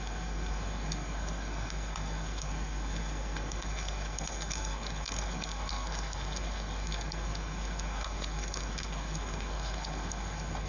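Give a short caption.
European hedgehog eating dry pellet food from a dish: irregular sharp crunches and clicks.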